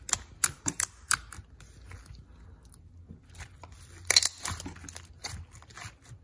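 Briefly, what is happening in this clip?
Hands squishing, poking and stretching a thick pink slime mixed with small beads, making irregular sticky pops, clicks and crackles.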